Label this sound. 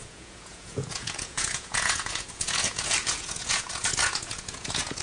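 card pack wrapper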